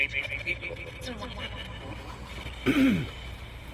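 Handheld spirit-box radio device sweeping through stations: choppy bursts of static and broken radio fragments. About three seconds in there is a louder burst with a voice-like sound that falls in pitch.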